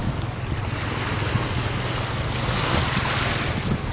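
Small sea waves washing onto a pebble shore, with wind buffeting the microphone as a steady low rumble under the hiss of the surf.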